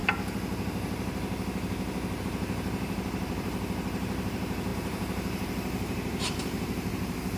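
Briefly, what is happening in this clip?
Sharp metal clanks.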